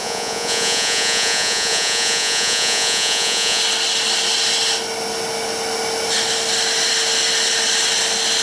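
Wood lathe running with a steady motor hum while a hand-held turning tool cuts the spinning wooden blank, giving a hissing cutting noise. The cutting stops for about a second and a half near the middle, then resumes.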